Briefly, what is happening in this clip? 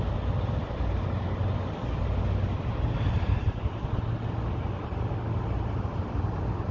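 A semi truck idling: a steady low diesel rumble that runs on evenly without changing pitch.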